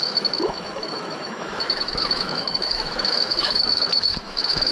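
Steady high-pitched insect buzzing that pulses slightly and drops out briefly twice, over the even rush of a fast-flowing river, with a few faint clicks.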